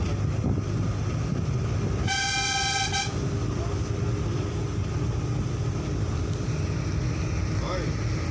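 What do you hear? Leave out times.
Vehicle running along a hill road, heard from inside the cabin: a steady low engine and road rumble.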